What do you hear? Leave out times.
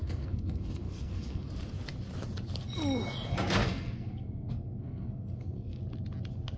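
Knocks, clicks and clatters over a steady low hum.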